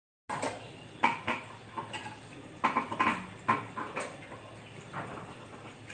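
Okra being sliced against a boti's upright blade, with pieces dropping into a steel bowl: a string of irregular sharp clicks and light metallic clinks.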